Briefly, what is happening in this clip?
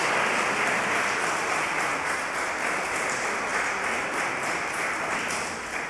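Audience applauding: it starts suddenly, goes on as a steady dense clapping.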